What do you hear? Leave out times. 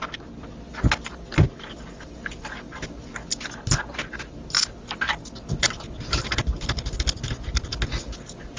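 Irregular clicks, taps and rustling of small plastic and metal model-kit parts being handled and screwed together with a hand screwdriver.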